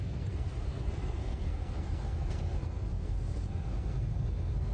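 Steady low rumble of road and engine noise inside a moving car's cabin as it drives slowly.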